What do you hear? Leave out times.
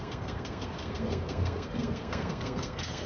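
Train running through a railway tunnel, heard from on board: a steady rumble of wheels on rail with a deep hum.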